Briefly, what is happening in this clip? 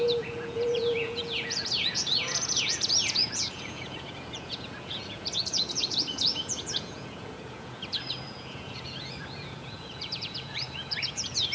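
Wild songbirds singing outdoors: repeated quick clusters of high, rapid chirps and trills.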